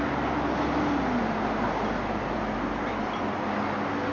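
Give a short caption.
City road traffic: cars and a city bus driving past, a steady rush of engine and tyre noise with a low rumble.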